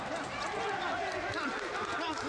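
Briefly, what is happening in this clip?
Several voices shouting over one another in a nearly empty boxing arena, the calls of cornermen and team members, with a few short sharp smacks of boxing gloves scattered through.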